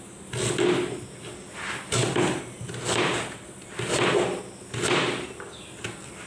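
Kitchen knife chopping beetroot on a plastic chopping board: about six sharp knocks, roughly a second apart, that stop about five seconds in.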